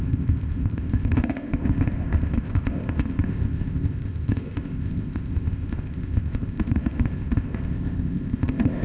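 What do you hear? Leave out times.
Off-road vehicle driving along a gravel track: a loud, steady low drone of engine and rumble, with the scattered clatter of stones under the wheels.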